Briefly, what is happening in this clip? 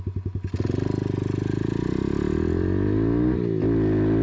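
KAYO TD125 dirt bike's 125cc single-cylinder four-stroke engine being ridden, putting along at low speed.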